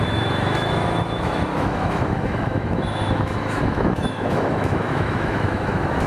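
Motorcycle engine running while riding along a city street, with road and wind noise over it.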